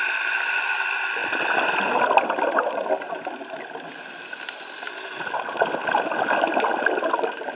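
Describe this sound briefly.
A scuba diver breathing underwater.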